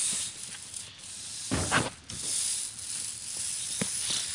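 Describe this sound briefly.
Straw broom bristles scraping across a concrete driveway in irregular pushes and drags, a dry hissing rasp that comes and goes.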